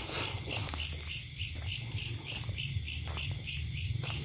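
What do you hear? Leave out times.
Crickets chirping in a steady, evenly pulsing night-insect chorus.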